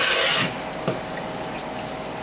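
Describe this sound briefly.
Kitchen knife cutting and scraping through an opened conger eel on a wooden cutting board, with scattered knocks of the blade and wet handling sounds.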